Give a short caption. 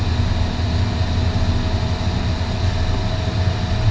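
Steady cockpit noise of an Airbus A321: a low engine and airflow rumble with several constant hums, and a few faint clicks.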